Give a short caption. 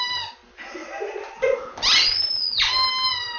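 Indistinct talk in a small room.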